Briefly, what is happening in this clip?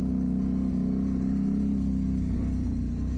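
Can-Am Renegade 800R ATV's V-twin engine running under throttle while riding.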